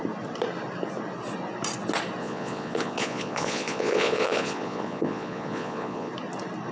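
Dry Argo cornstarch being eaten close to the microphone: scattered sharp crunches and clicks, several in quick succession about three and a half to four and a half seconds in.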